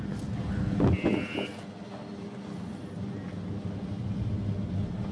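Small patrol boat's outboard motor running steadily as it passes. About half a second in, a short, loud, high-pitched sound cuts in over it.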